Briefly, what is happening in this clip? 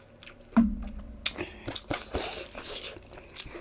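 Close-miked wet eating sounds: a hand squishing rice and curry together, with irregular lip smacks and chewing clicks.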